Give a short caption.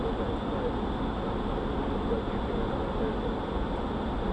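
Steady cockpit noise of an Airbus A300-600 in flight: a constant rush of airflow over the flight deck mixed with engine hum, with no change in level.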